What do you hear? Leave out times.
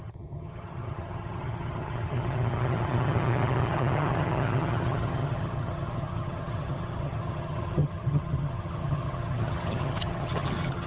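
Outdoor unit of a Savaire ductless mini-split heat pump running: the fan's rushing air over a steady low hum, with a few steady tones from the compressor.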